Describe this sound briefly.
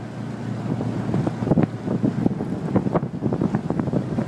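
A motorboat running, heard from on board, with wind buffeting the microphone.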